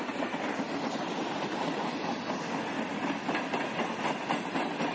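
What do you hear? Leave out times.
Freight train of hopper cars rolling past close by: a steady rumble and clatter of steel wheels on the rails.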